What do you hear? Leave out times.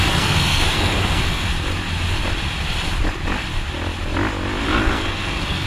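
Motocross bike engine running hard under the rider, rising and falling with the throttle as it races over the dirt track.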